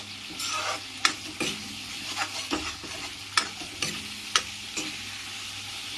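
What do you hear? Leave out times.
Spice paste sizzling in hot oil in a metal wok while a metal spatula stirs it, with a steady hiss and frequent irregular clicks and scrapes of the spatula against the pan.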